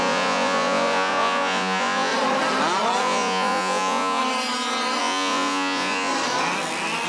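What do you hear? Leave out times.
Several fifth-scale RC dirt modified race cars' small two-stroke petrol engines buzzing at once, many overlapping pitches rising and falling as the cars accelerate and lift off.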